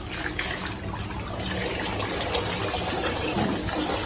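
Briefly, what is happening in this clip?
Water running from a garden hose and splashing over a person's head and into a paddling pool.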